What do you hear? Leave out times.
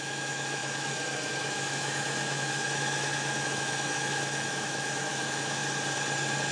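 Car engine idling steadily, heard up close in the engine bay.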